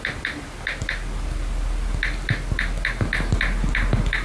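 Key clicks from a phone's on-screen keyboard as a word is typed letter by letter: a run of short, faint clicks, about a dozen and a half, with a pause of about a second after the first few.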